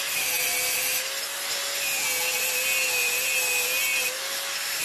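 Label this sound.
angle grinder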